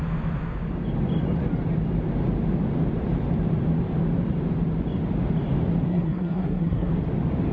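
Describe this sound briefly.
Wind on the microphone on the open deck of the Kitakami car ferry, over a steady low hum from the ship's engines.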